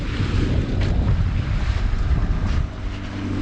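Strong wind buffeting the microphone on a small boat at sea. A few seconds in the gusts ease and the boat's engine can be heard humming steadily underneath.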